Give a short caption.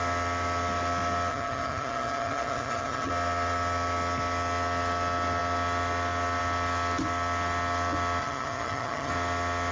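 Filter Queen Majestic vacuum's exposed brushed motor running steadily, humming with many steady tones, while its carbon brushes are being seated against the commutator with a brush-seating stone.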